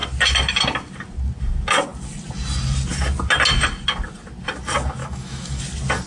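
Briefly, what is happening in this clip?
Ratchet wrench clicking in short, irregular bursts as it turns the forcing screw of a rear main seal installer, pressing a new rear main seal onto the crankshaft. The seal is going in smoothly.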